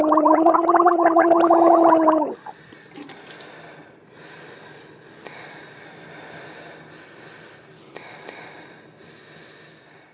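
A bubbling gargle with a held, slightly rising voiced tone for about three seconds, then stopping abruptly. After it, a faint hiss with scattered small clicks.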